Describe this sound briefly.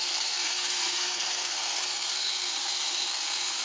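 Small belt-driven metal lathe turning down a cut-down VW Beetle brake drum, the cutting tool scraping steadily over the spinning rusty drum over a steady motor hum.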